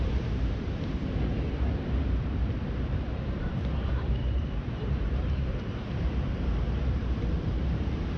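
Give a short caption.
Road traffic on a city street.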